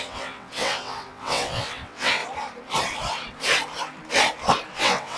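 Dry tiger nuts rubbed and churned by hand against a large woven basket: rhythmic rasping swishes, about one to two a second, as the soil is scrubbed off the nuts without water.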